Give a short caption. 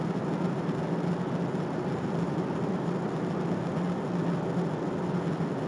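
Steady cabin noise of a jet airliner in cruise: an even rush of engines and airflow with a steady low drone underneath.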